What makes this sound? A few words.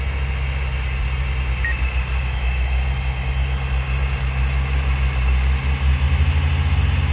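tractor engine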